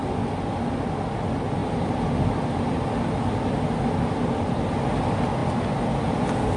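Steady drone of factory machinery, an even hum with a constant low tone.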